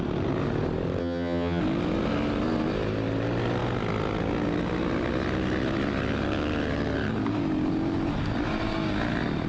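Dirt bike engine running continuously under way, its revs rising and falling with the throttle.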